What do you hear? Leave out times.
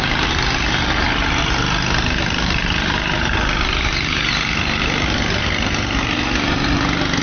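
Steady low engine rumble, like a vehicle idling, under a continuous hubbub of street noise.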